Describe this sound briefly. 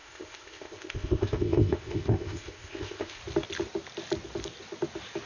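Eating sounds: people chewing roasted taro and sweet potato and picking off the charred skin, small irregular crackles and clicks throughout.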